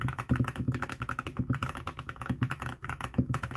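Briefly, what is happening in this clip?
Fast, continuous typing on a TK68 mechanical keyboard with Gateron Silver linear switches, foam- and tape-modded, with ASA-profile keycaps.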